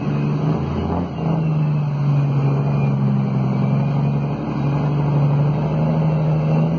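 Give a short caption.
Diesel engine of a loaded logging truck labouring up a dirt grade, running steadily under heavy load.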